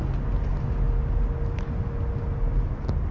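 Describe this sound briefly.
Steady low rumble of city street traffic, with a faint constant hum and a few light clicks.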